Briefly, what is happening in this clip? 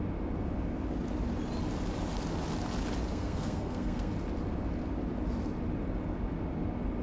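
Steady low ambient hum of a quiet room, with a few scattered light clicks and clinks.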